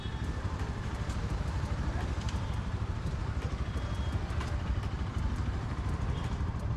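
Motorcycle engine running at low revs, a steady low chugging, as the bike creeps along in slow street traffic.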